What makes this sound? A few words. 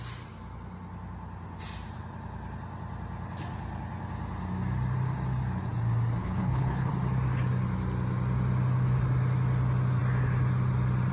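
fire engine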